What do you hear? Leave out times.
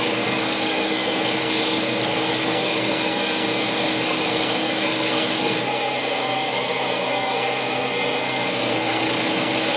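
A small power tool runs steadily while abrading material in a rubbing, filing-like way.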